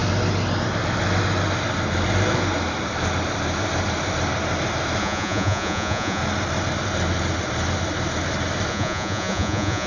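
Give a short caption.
The 38,000 cc engine of the world's heaviest motorcycle running loudly and steadily.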